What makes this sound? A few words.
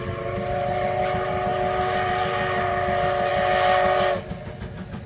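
steam locomotive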